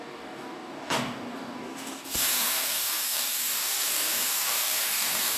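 Plasma cutter cutting through a steel sheet: after a short hiss a little over half a second in, the arc strikes about two seconds in and runs as a loud, steady hiss.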